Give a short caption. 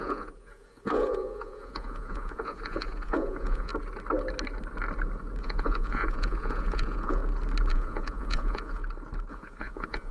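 Rumble and rustle of handling and wind noise on a handheld camera's microphone as it is carried along a woodland footpath, with frequent sharp clicks and knocks.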